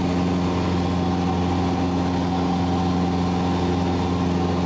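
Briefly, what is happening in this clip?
Cessna's piston engine and propeller droning steadily, heard inside the cabin in flight: a low hum of several even tones under a rushing noise.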